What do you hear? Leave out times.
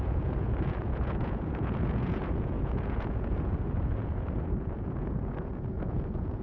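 Wind and road noise of a moving car picked up by a camera microphone on its bonnet: a loud, steady, low rumble with brief gusts hitting the microphone.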